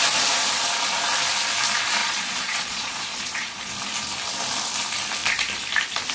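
Herbs frying in hot oil in an iron kadai: a loud sizzle that starts suddenly as they go in, then slowly settles, with scattered crackles near the end.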